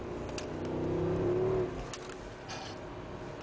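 The Mercedes CLS 63 AMG's V8 heard from inside the cabin, rising in pitch under acceleration to its loudest about one and a half seconds in, then falling away abruptly, over steady road and tyre noise.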